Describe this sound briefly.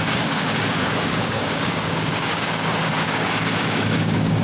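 Wind buffeting the microphone in gusts over the wash of choppy water and the passing fishing boat's wake, with the low steady hum of the boat's engine underneath.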